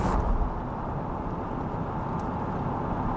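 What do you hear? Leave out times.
6.7 Cummins turbo-diesel inline-six in a Ram 2500 running under way, heard from inside the cab as a steady rush of engine, turbo and intake noise with a faint whistle.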